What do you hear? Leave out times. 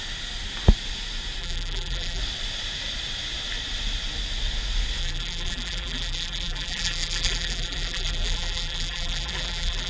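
Steady rushing roar of a large waterfall close by, with a deep rumble of wind on the camera microphone.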